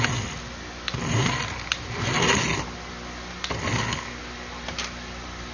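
Toy remote-control car's small electric motor and plastic gears whirring in about four short spurts as it is driven back and forth, with sharp clicks between the spurts.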